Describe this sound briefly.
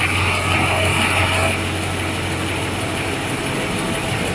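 Steady low hum of running factory machinery.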